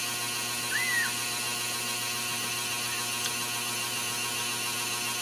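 A week-old Ragdoll kitten gives a short, high, arched squeak about half a second in and a fainter rising one near the end, over a steady electrical hum.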